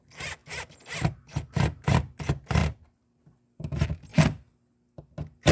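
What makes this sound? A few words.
cordless drill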